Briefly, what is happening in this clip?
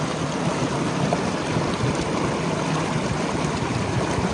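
Mountain creek rushing and splashing over rocks in small cascades.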